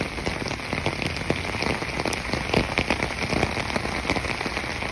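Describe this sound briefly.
Steady rainfall: an even hiss dotted with many small drop ticks.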